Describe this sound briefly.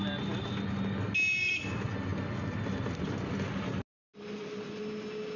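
Riding inside a moving toto (battery e-rickshaw): steady road rumble and body rattle.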